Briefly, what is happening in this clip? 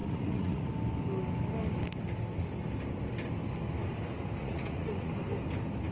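Inside a moving Transjakarta bus.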